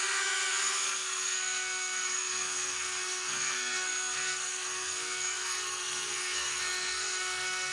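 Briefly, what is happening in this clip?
Hand-held rotary tool spinning up.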